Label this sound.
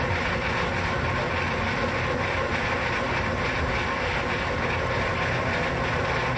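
lathe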